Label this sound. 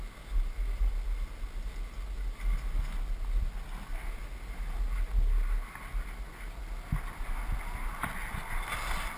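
skis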